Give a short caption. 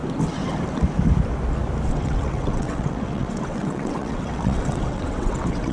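Wind buffeting the microphone over the steady rush of a flowing river.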